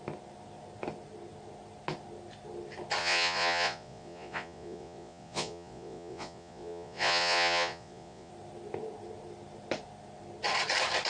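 Edible candy eyes clicking and rattling in a small plastic tub as they are picked out and dropped one at a time: scattered light clicks, with three short rattling bursts.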